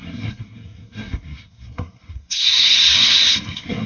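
A kitchen sink's cold-water shut-off valve cracked open with its supply hose off, water jetting hard from the outlet into a bowl as a hiss for about a second before it is shut off sharply. Before the jet come rubbing and handling sounds on the valve. The strong jet shows the cold line is getting full pressure and the valve is fine.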